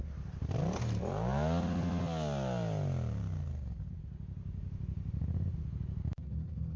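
Motorcycle engine idling, revved once: its pitch climbs smoothly from about half a second in and falls back to idle by about three and a half seconds in.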